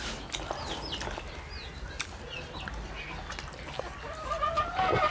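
Domestic chickens clucking in the background, with short high calls in the first half and drawn-out clucks from about four seconds in, plus a few faint clicks.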